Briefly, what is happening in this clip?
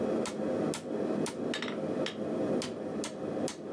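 Blacksmith's hammer striking a red-hot steel bar on an anvil, bending a hook.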